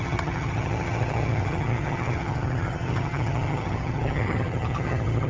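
KTM motorcycle engine idling steadily, a low even hum with a fast pulse, with a few light clicks on top.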